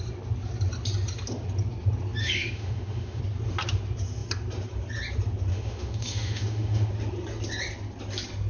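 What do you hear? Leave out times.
Handling noises: scattered clinks and knocks with stretches of rustling, over a steady low rumble.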